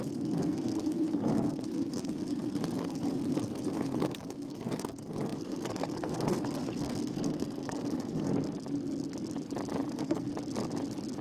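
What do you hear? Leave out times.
Bicycle ridden along a rough dirt trail: a steady rumble from the tyres and frame, with many small rattling knocks throughout.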